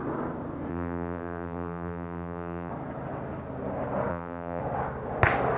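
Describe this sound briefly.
Steady low engine hum under outdoor ambience.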